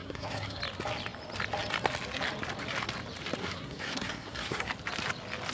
berlin, paul-lincke-ufer: promenade - walk from Ohlauer to Kottbusser bridge
Springtime by the canal!
Do the birds only feel louder because all perception has changed in times of the pandemic corona virus? Or are they actually louder?
Many people - like me - seem to take breaks from home office/schooling/etc to take a walk alone or with one other person.
The topic of 90 % of the conversations is the virus and its effects.
Recorded on the sunny side of the canal in the afternoon, using a Sony PCM D100